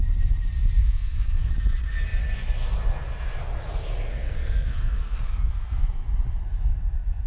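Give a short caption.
Airbus A320 airliner's jet engines at takeoff thrust as it rolls past on its takeoff run.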